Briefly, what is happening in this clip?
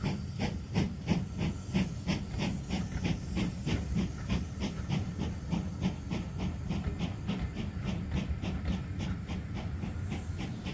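Steam-hauled passenger train moving off.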